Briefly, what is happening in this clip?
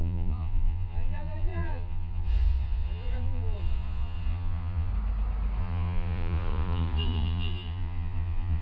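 Hino tractor-trailer's diesel engine running under load with a steady low drone as the truck crawls slowly uphill hauling a loaded ISO tank trailer.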